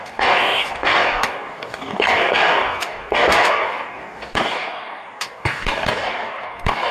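A shot-timer beep about half a second in, with duller, echoing gunshots from elsewhere on the range in the first half. Near the end, an STI Trojan pistol fires four sharp shots close by, the middle two in quick succession.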